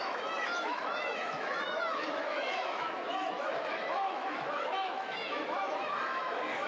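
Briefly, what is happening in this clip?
Crowd chatter echoing through a gymnasium during a basketball game, with a basketball being dribbled on the hardwood court.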